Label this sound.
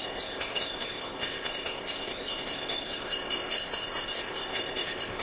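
crossing bell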